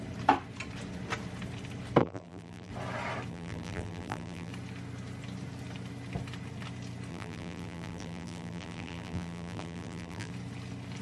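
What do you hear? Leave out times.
Kitchen sounds at the stove.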